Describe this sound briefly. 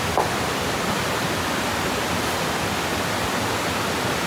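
Steady rushing noise, like flowing water, with four sharp knocks.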